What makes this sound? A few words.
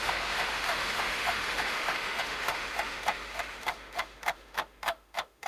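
clock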